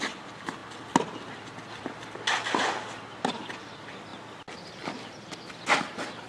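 Tennis ball knocking sharply against racket and court, about seven separate knocks, the loudest near the end, with footsteps on the court.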